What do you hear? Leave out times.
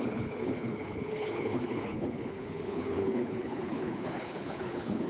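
A level-crossing bell rings in steady pulses as a yellow Seibu Ikebukuro Line commuter train approaches.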